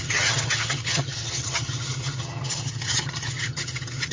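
A sheet of paper being handled, folded and shaped by hand: irregular rustling and crinkling with small crackles, over a steady low hum.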